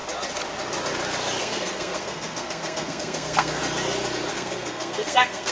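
An engine running steadily in the background, swelling a little about two and a half to three and a half seconds in.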